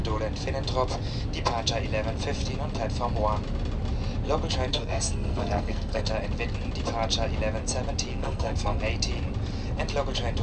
hagen, replacement train - announcement: approaching hagen
07.01.2009 22:53 train approaching Hagen, announcement and noise in the cabin.
Deutschland, January 2009